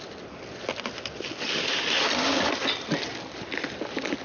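Dry leaves and brush rustling and crunching, with scraping and a few knocks, as an old motorcycle is pushed through the undergrowth. The loudest rustle surges about two seconds in.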